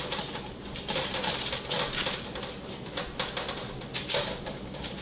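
Oiled kale leaves being spread by hand over parchment paper on a metal baking sheet: irregular crinkling of leaves and paper with small ticks, one sharper tick about four seconds in.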